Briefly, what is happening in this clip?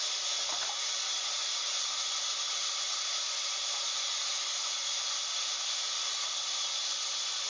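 Large sawmill band saw ripping a long wooden plank lengthwise: a steady, high-pitched sawing noise without a break.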